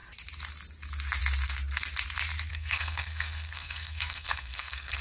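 Small plastic parts of a miniature toy bird feeder being handled, with light irregular clicks and crinkles as its tiny seed-filled container is turned in the fingers.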